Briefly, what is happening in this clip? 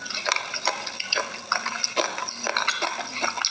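Close-up wet chewing of a slate-pencil paste: a dense, continuous run of small sticky clicks and crackles.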